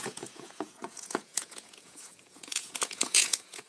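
Cardboard box and clear plastic packaging being pulled open by hand, crinkling and tearing in irregular crackles and rustles, loudest about three seconds in.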